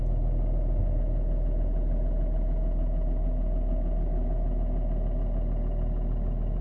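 Diesel engine of a 2009 Doosan DX140 excavator running steadily, with a steady higher tone over its low drone, during a light test run after its hydraulic pump bearing was replaced.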